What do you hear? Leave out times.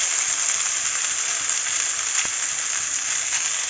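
Vegetables and oil sizzling steadily in a hot metal kadhai as boiled noodles are dropped in for chow mein.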